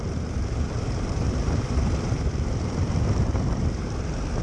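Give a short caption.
Ultralight powered parachute's engine and propeller running steadily in flight, a continuous drone mixed with a loud rushing noise.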